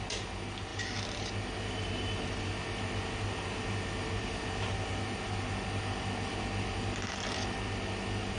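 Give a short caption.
Gelato batch freezer running with a steady mechanical hum as the churned gelato is pushed out of its front chute.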